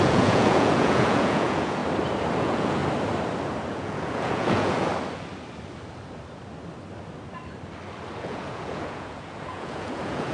Caleta Portales - Sea waves
Sea Waves recording from the beach close to Caleta Portales.
Recording during the workshop "A Media Voz" by Andres Barrera.
MS Setup Schoeps CCM41+CCM8 in a Zephyx Cinela Windscreen